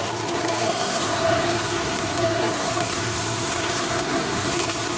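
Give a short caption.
Petrol brush cutter with a nylon line head running steadily as it cuts through long grass.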